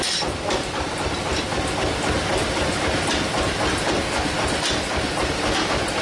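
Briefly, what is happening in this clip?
Band sawmill machinery running with a steady, rhythmic clatter.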